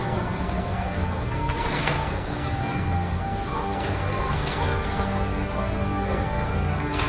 Xinyi District, Taipei City - Street performances